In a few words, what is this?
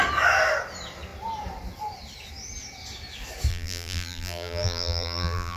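rooster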